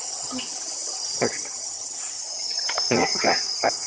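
Steady high-pitched drone of insects, with a few short voice-like calls rising over it, mostly clustered near the end.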